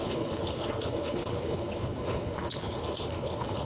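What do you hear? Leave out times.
Close-up chewing of a mouthful of rice and beef, soft and wet.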